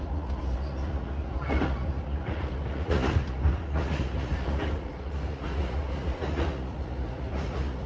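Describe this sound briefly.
E233-1000 series electric commuter train running along the line, heard from the cab.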